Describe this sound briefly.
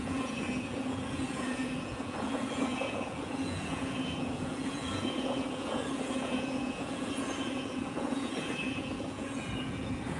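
Double-stack container freight train rolling past close by: a steady rumble and clatter of steel wheels on the rails, with wavering high squeals from the wheels.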